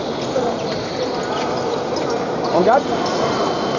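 Busy sports-hall ambience: background voices and fencers' footwork on the metal pistes, with a quick rising shoe squeak about three quarters of the way through.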